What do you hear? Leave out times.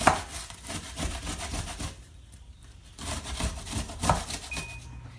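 Granny Smith apple being grated on a metal box grater standing in a metal pan: a repeated rasping scrape, stroke after stroke.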